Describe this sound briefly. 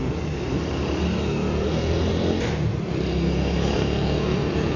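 Motor vehicle engine running steadily nearby, a low continuous rumble, with a few faint clicks over it.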